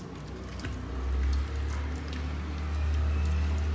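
Dog eating from a food bowl, with scattered small clicks and ticks, over a low steady rumble that sets in about a second in and fades near the end.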